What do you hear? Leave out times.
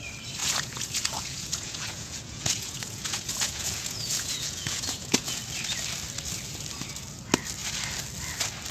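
Hands squeezing and crumbling clumps of damp sand-cement mix, with gritty crunching and grains and lumps pattering down into a watery puddle.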